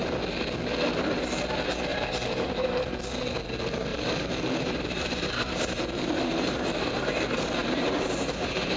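Dirt-bike engines running and revving together in a large indoor hall, a loud, steady mix.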